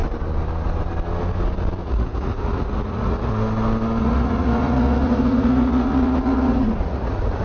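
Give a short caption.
Motorcycle engine accelerating through the gears.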